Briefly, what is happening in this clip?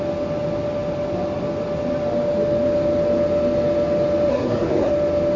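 Steady mechanical hum with one constant mid-pitched tone in it, like a fan or other running machine.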